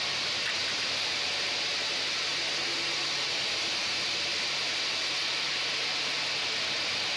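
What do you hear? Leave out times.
Sawmill bandsaw ripping a mahogany beam into boards: the blade cutting steadily through the wood in a loud, even high-pitched rush over a low machine hum.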